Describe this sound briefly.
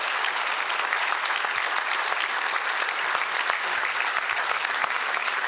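Church congregation applauding: many hands clapping together, loud and steady.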